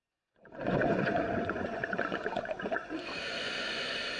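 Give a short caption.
Scuba diver's breathing through the regulator underwater.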